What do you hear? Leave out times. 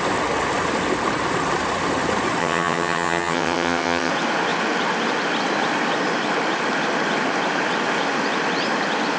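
Clear, shallow rocky stream rushing over stones.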